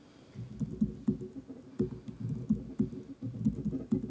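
Typing on a laptop keyboard: an irregular run of key taps that starts about half a second in.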